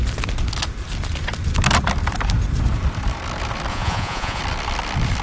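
Hand crank of a Maggiolina hard-shell rooftop tent being turned to raise the lid, its gear mechanism running with a steady ratcheting noise from about two and a half seconds in. Before that, a few sharp clicks and knocks, the loudest about one and a half seconds in.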